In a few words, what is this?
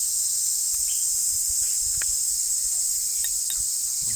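hatchet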